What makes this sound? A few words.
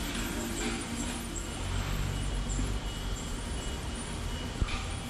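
band saw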